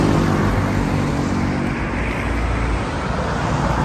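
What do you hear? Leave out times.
A motor vehicle passes close by.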